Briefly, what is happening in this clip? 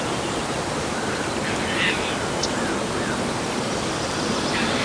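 Steady outdoor background noise with a few faint, distant bird calls.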